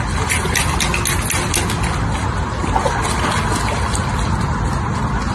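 Pool water splashing and dribbling as a golden retriever paws at floating toys from the pool edge, with a cluster of small sharp splashes between about a half and one and a half seconds in, over a steady background hiss.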